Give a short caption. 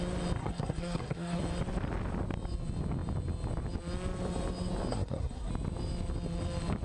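Remote-control helicopter's motor and rotor running steadily, heard close up from a camera mounted on the helicopter: a constant drone with several tones that waver slightly in pitch as it flies.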